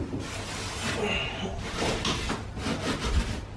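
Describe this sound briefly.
Hand rubbing a small pad back and forth over the floor of a boat hull, an uneven scraping scrub broken by a few light knocks.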